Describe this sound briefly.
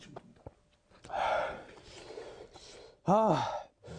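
A man gasping and blowing out hard breaths against the burn of extremely spicy food.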